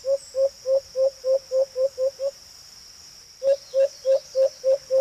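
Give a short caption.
White-eared brown dove calling.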